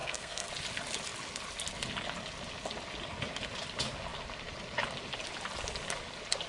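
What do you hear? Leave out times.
Chicken drumsticks deep-frying in a large wok of hot oil, a steady bubbling sizzle with fine crackling.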